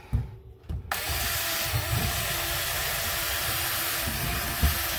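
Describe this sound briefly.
Cordless drill turning an adjustable circle cutter through galvanized sheet-metal ductwork: a steady motor tone with the cutter scraping the metal.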